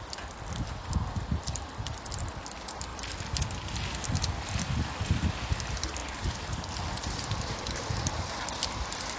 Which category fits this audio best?
Soundscapes > Urban